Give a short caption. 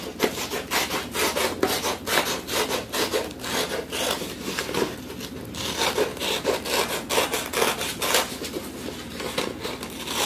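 Scissors snipping through a sheet of paper to cut out a circle: a run of short, quick cuts with the paper rustling as it is turned, and a couple of brief pauses.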